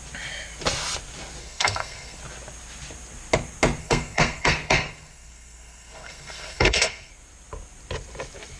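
Tools knocking and clattering on a workbench: a quick run of about six sharp knocks in under a second and a half, then a shorter clatter a couple of seconds later, with a few lighter knocks around them.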